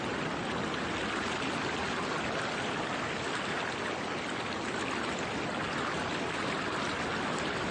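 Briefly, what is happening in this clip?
Ocean surf breaking on rocks.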